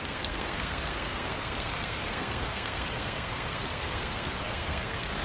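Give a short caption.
Steady rain: an even hiss dotted with many small, sharp drop ticks.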